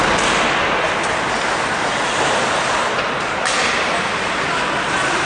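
Ice hockey play in a rink: a steady hiss of skates on the ice and rink noise, with light clicks and one sharp crack about three seconds in from puck or stick contact.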